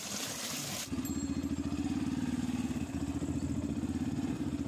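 A steady hiss gives way, about half a second in, to a Yamaha FZ motorcycle's single-cylinder engine starting up and running steadily at idle, with an even, rapid beat.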